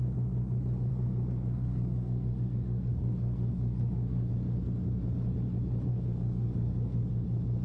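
A Beechcraft Baron's twin piston engines and propellers running steadily, heard loud from inside the cabin.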